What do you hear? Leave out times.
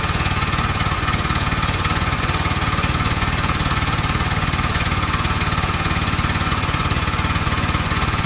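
Engine of a Woodland Mills HM122 portable bandsaw mill running steadily while the mill saws a spruce log.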